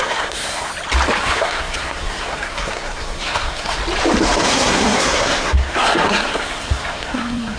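River water flowing and splashing around a person wading through it, with louder splashes about half a second in and again past the middle.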